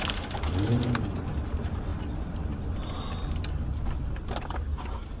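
Car road and engine noise heard from inside the cabin as the car slows down, a steady low rumble with a few light clicks and a sharp knock near the end.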